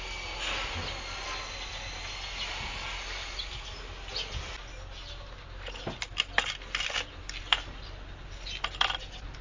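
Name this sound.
hand tools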